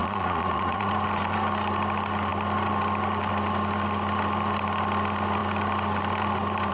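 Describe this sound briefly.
Tractor engine running steadily at a constant speed as the tractor drives along, heard close up from its hood.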